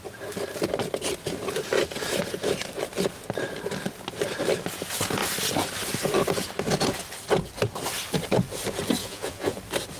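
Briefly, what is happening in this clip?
A pleated activated-carbon cabin air filter being pushed and worked by hand into the Volkswagen Passat B6's plastic filter housing: irregular scraping and rustling, with sharp knocks and clicks of the filter frame against the housing.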